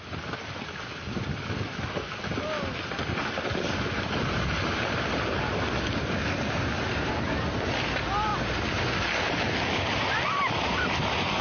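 Landslide: a steady, loud roar of rock and earth pouring down a mountainside, with wind buffeting the microphone. It starts just after a brief silence at the very beginning.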